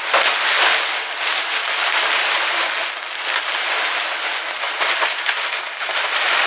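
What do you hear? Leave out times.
Thin plastic wrapping crinkling and rustling without a break as it is pulled and wrestled off a bulky crocheted pouf, with a few sharper crackles; the plastic is stuck and hard to get off.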